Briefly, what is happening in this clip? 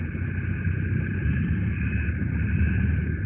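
Onboard sound of a radio-controlled electric touring car running on asphalt.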